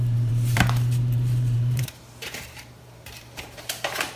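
A steady low hum that cuts off abruptly about two seconds in, with a sharp click just before a second in; afterwards only faint scattered clicks and taps.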